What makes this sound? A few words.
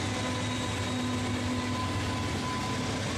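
freight train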